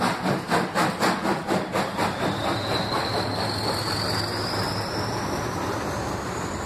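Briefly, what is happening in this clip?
Metropolitan Railway steam tank locomotive passing close by under power.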